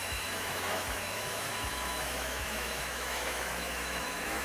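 A fan-driven electric motor, like a vacuum cleaner's, running steadily: an even whooshing noise with a faint high whine.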